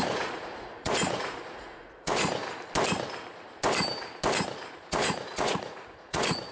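Krebs Custom AK103K-S, a 7.62x39 short-barrelled AK carbine with a muzzle brake, fired semi-automatically: about ten shots at an uneven pace, roughly one every half second to second. Each report trails off in a long echo.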